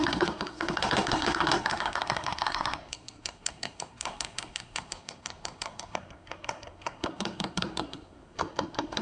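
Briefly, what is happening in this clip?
Typing on mechanical keyboards.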